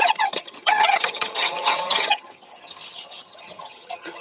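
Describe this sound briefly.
Wet mortar being scooped by hand from a plastic basin: wet slopping and scraping.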